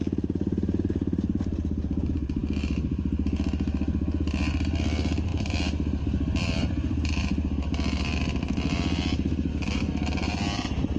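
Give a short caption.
Honda XR single-cylinder four-stroke dirt bike engine running steadily under way, heard close from the bike itself.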